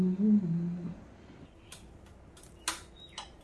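A person humming a few held notes for about the first second, the pitch stepping up briefly and back down. Then a few light clicks and knocks.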